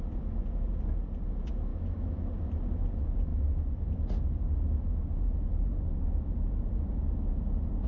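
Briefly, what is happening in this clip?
Car driving, heard from inside the cabin through a dashboard camera: a steady low rumble of engine and road noise, with a few faint clicks.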